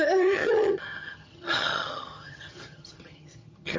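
A woman crying with relief, her pain gone after a neck adjustment: a wavering, tearful whimper for about a second, then a breathy gasp about two seconds in.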